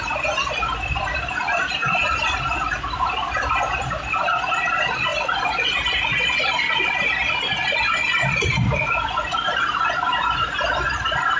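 Heavy rain heard from inside a moving car: a dense, continuous scatter of short high squeaks and pings over a low road rumble, with one dull thump about eight and a half seconds in.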